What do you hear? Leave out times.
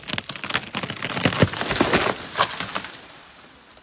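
A bare tree's trunk and branches cracking and splintering as an elephant pushes it over.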